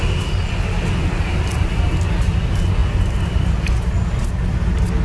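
Steady low rumble of an approaching diesel locomotive hauling a passenger train, with a faint high whine in the first half.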